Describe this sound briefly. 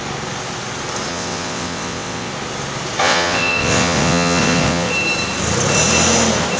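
Forklift engine running and revving.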